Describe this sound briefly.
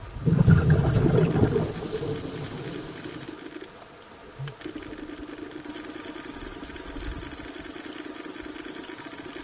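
Underwater recording on a coral reef.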